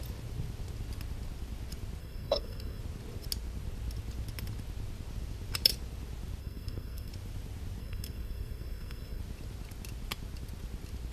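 Scattered small metallic clicks of a screwdriver working screws out of a Ruger Vaquero revolver's frame, with two sharper clicks about a quarter and halfway through, over a low steady background hum.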